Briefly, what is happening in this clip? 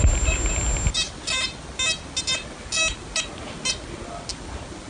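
XP Deus II metal detector giving short, faint, irregular target beeps as a red hematite rock carrying a small square of foil is passed close to its coil.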